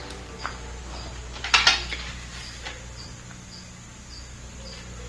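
A cricket chirping steadily, short high chirps about twice a second, over a faint hum. A brief sharp noise about two seconds in, louder than the chirps.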